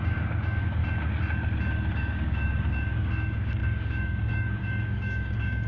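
BNSF coal train rolling past at close range: diesel-electric locomotives give way to coal hopper cars, with a steady low rumble of engines and wheels and a steady high tone over it.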